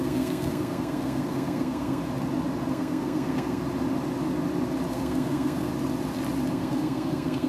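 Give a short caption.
Diesel engine of a JCB backhoe loader running steadily under load at a constant pitch while the backhoe arm digs.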